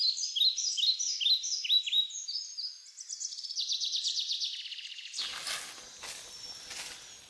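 Birds chirping: quick runs of short, falling high chirps, with a fast trill of notes around the middle. About two-thirds of the way through, open-air background noise with a few faint crackles comes in beneath them.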